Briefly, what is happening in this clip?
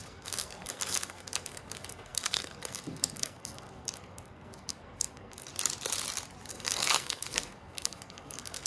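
Foil booster-pack wrappers crinkling and tearing as Pokémon trading-card packs are opened, in many quick crackles.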